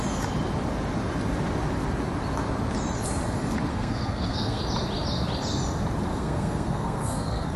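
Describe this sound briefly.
Small birds chirping and calling.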